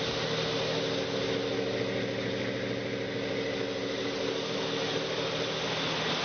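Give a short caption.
1986 Chevrolet Caprice engine idling steadily through a cat-back straight-pipe exhaust with flat tips.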